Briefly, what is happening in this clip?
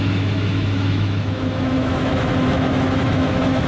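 Claas Jaguar 930 forage harvester and Claas Axion 810 tractor running side by side while chopping maize.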